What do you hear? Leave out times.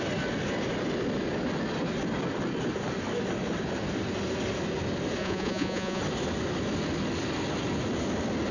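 Freight cars of a long mixed freight train rolling past close by. Steel wheels run on the rails in a loud, steady rumble and clatter.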